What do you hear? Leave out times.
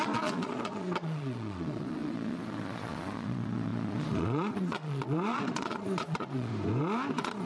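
2015 Lamborghini Huracán LP610-4's 5.2-litre V10, standing still with the exhaust in Strada (street) mode, revved in a string of quick throttle blips, each rising and falling straight back.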